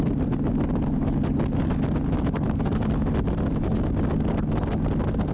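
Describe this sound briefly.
Motorcycle engine running at a steady cruise, with wind rushing over the microphone.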